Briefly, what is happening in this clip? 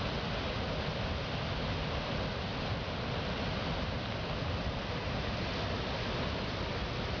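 Upper Yosemite Fall: white water rushing over the granite brink in a steady, unbroken roar.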